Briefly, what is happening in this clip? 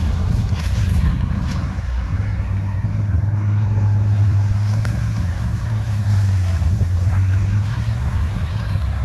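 ATV engines running at low revs, a steady low hum with little change in pitch.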